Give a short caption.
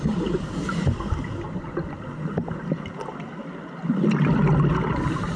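Scuba regulator breathing underwater.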